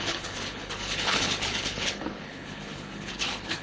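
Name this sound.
wrapping paper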